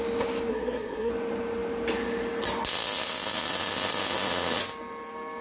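Gasless MIG welder striking its arc twice briefly about one and a half seconds in, then welding steadily for about two seconds before the arc cuts off sharply. A steady hum runs underneath beforehand.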